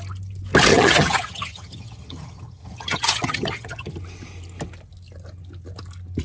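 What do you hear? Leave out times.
Water splashing and trickling in a bass boat's livewell, with several sharper splashes.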